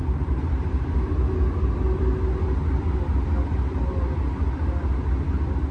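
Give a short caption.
Cabin noise inside an Alstom NS-93 rubber-tyred metro train running between stations.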